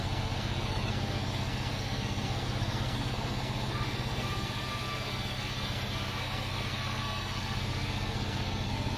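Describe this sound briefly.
Large 36-inch band sawmill running steadily as its blade rips through a wadang log, a constant machine drone with no breaks.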